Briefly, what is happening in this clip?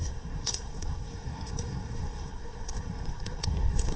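Split firewood being laid onto a small campfire of twigs.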